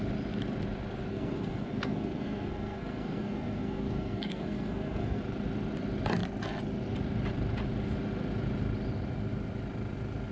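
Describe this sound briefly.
Steady engine-like hum, with a few light clicks and taps from handling small plastic valve parts.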